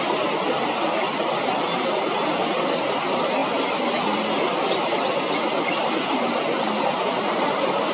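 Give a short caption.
Small birds chirping in short high notes over a steady rushing background noise.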